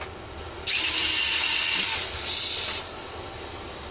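Electric retractable landing gear of an RC model F4U Corsair cycling, the small geared motors whirring for about two seconds before stopping abruptly.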